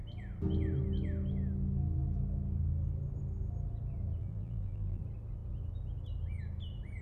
walking bridge gong with cardinals, Austin TX
playing the railings of a metal walking bridge. cardinals sing above.
25 March 2010, 06:56